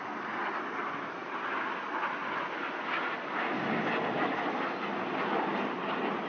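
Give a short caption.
Jet engines of a formation of Red Arrows BAE Hawk jets flying past.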